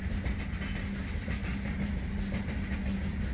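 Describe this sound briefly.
Long freight train of covered box wagons rolling past, wheels clattering over the rail joints, with a steady hum and a higher steady ring under the rumble.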